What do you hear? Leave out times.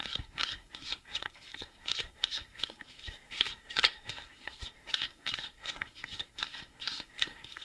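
A deck of oracle cards being shuffled by hand.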